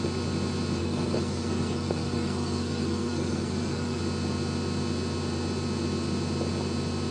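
Steady electrical hum under a layer of hiss, unchanging throughout, with a couple of faint clicks about a second and a half and two seconds in.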